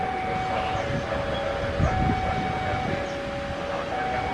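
Railway level-crossing warning alarm sounding two alternating tones, switching about once a second. Under it runs the low rumble of a KAI diesel locomotive drawing a passenger train slowly toward the crossing.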